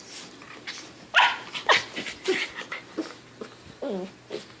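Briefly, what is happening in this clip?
Puppy barking and growling in play while wrestling with a cat: a run of short, sharp yaps.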